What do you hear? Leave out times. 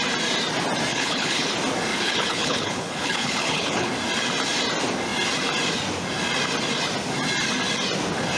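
Two coupled DB class 442 Talent 2 electric multiple units passing at speed, with a steady electric whine from their traction motors over the rush of the train.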